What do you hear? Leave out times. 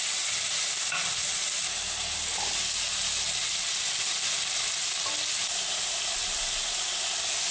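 Shallots, tomatoes, dried red chillies and chopped vegetables sizzling in oil in a frying pan as they are stirred, with a few sharp clicks of the stirring utensil against the pan.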